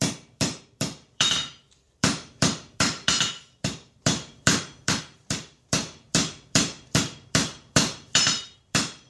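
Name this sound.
hammer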